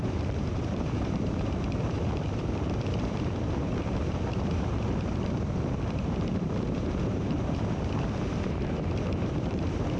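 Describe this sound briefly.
Steady road and wind noise of a car cruising at highway speed: an even, deep rush with no breaks, with wind on the microphone.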